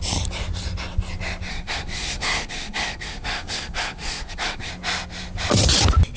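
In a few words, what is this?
breathing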